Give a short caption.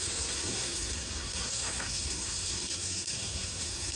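Frozen steak fries sizzling faintly on a hot flat-top griddle while cooking oil is poured onto the steel beside them.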